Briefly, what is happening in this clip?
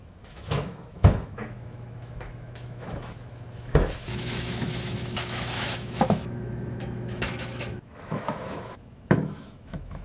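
Kitchen handling sounds: a bowl set down with a knock.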